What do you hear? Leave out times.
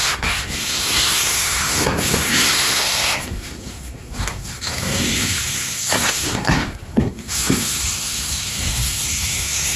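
A cloth scrubbing a quartz worktop in repeated rubbing strokes, stopping briefly a few times.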